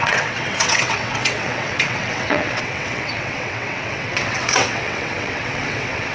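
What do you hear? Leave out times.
Scattered light clicks and clinks of keys and small objects against the metal cup hooks and wooden pocket of a wall-mounted key holder, over a steady hiss.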